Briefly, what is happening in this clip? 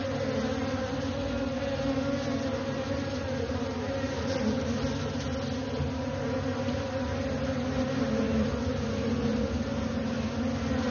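Honeybees in an opened hive buzzing steadily, a continuous droning hum.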